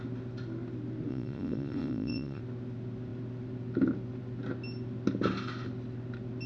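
Checkout barcode scanner beeping three times, a couple of seconds apart, over a steady electrical hum, with a short rustle of handled packaging a little after the middle.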